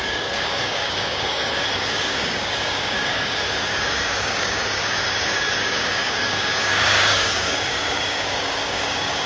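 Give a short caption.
Panasonic hair dryer running steadily close by: a constant rush of blown air with a faint motor whine.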